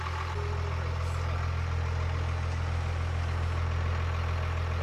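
Diesel pickup truck engine idling with a steady low drone, getting slightly louder about half a second in.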